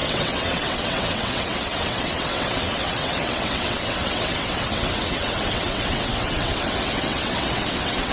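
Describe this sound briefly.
Steady rush of a tall waterfall plunging into a rocky pool: a loud, even hiss with no breaks.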